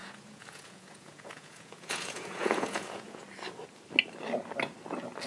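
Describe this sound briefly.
A person biting and chewing food close to the microphone.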